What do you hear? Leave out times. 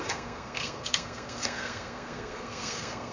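Paper swatch cards being handled and slid across a tabletop: a scattering of faint soft clicks and rustles.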